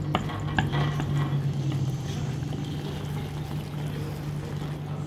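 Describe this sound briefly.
A wooden spatula stirring chicken curry in a pan, the wet sauce simmering and sizzling.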